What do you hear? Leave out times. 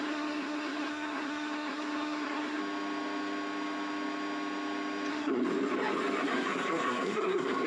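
Warco WM180 mini lathe running with a steady motor and gear whine while a CCGT carbide insert turns an aluminium workpiece.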